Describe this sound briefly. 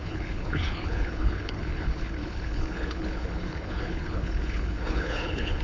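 Mountain bike climbing a steep hill: steady wind rumble on the microphone over tyre and drivetrain noise, with scattered sharp clicks.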